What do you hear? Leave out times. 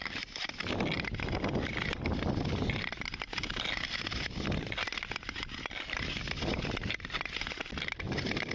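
Nordic tour skates gliding and scraping over black lake ice, a steady hiss full of sharp clicks and ticks.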